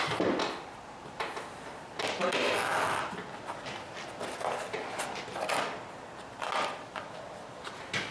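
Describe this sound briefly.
Sheet of vinyl wrap film being handled, laid over a panel and smoothed down by hand.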